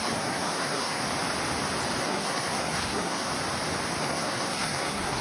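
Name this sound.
creek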